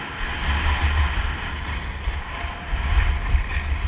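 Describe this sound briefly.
Wind buffeting the GoPro Hero 2's microphone in uneven low gusts, with the hiss and scrape of skis running over packed snow on a fast descent.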